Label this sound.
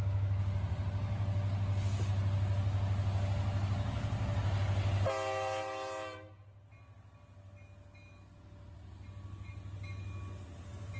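locomotive horn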